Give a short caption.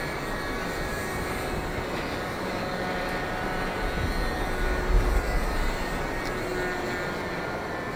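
Distant buzz of a radio-controlled model plane's ASP .52 glow engine in flight, drifting in pitch as it passes overhead, with one engine of the twin out.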